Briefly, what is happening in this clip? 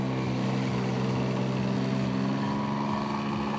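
Model floatplane's engine and propeller opening up to full throttle.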